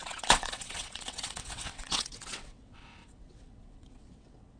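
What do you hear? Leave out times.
Baseball card packs being torn open by hand, their wrappers crinkling and rustling, with scattered taps and clicks of cards being handled.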